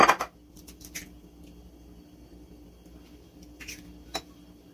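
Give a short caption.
A few sharp knocks and clicks as a blender jar, bowls and an egg are handled.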